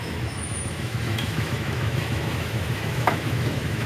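Steady low background rumble, with a word spoken at the start and a single short click a little over three seconds in.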